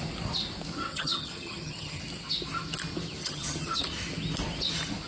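Close-up eating sounds, chewing and sharp mouth and chopstick clicks, while a bird chirps over and over in the background, a short falling chirp about once a second.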